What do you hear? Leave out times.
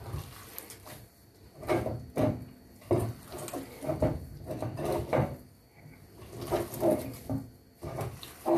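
Hands mixing and kneading maize arepa dough in a ceramic bowl on a stovetop.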